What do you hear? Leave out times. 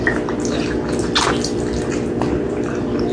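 Close-up chewing of braised pork hock and rice, with wet, sticky mouth clicks and lip smacks at irregular moments. A steady low hum runs underneath.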